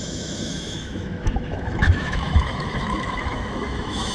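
Underwater sound of a scuba diver breathing through a regulator: a hissing breath in the first second and another about four seconds in, over a steady watery rush, with a couple of faint knocks in between.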